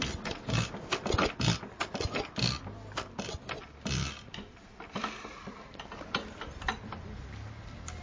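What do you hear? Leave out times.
Nishina 2.5 hp kerosene-fuelled OHV single-cylinder stationary engine running, described as in good tune, a rapid train of exhaust beats.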